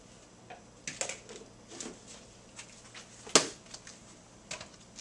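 Light clicks and knocks of a plastic tub and its lid being handled and set about, with one sharper knock about three and a half seconds in.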